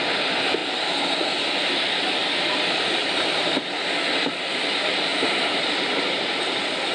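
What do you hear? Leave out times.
Steam-hauled passenger train on the move, heard from an open carriage window: a steady rushing roar of wind and running noise, with the two steam locomotives working ahead and small irregular jolts in loudness.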